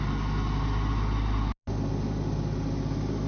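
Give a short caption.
1987 Huskee garden tractor's engine running steadily, heard close to the hood.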